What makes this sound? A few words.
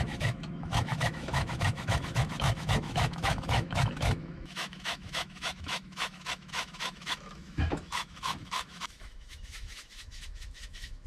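scraping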